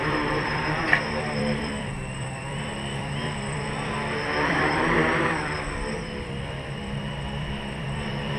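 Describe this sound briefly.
3D-printed tricopter in flight.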